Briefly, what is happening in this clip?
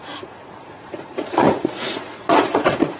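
Handling sounds of a small camcorder and its accessories on a wooden desk.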